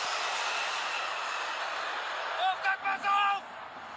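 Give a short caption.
Jet airliner flying low overhead.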